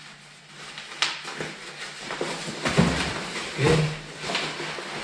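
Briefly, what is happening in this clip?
Textile motorcycle jacket being handled and turned over, its fabric rustling.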